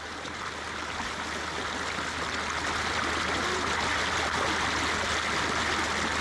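Shallow rocky mountain stream running, a steady rush of water that grows gradually louder.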